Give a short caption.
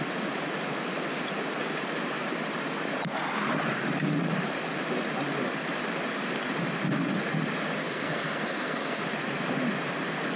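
Creek water running steadily over rocks.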